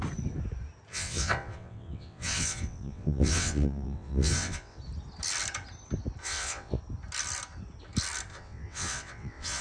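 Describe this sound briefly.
Hand ratchet with a Torx bit backing out engine cover screws.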